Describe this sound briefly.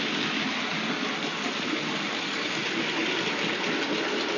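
HO-scale model trains running on DC track, their wheels rolling over the rails and rail joints with the whir of the small electric motors.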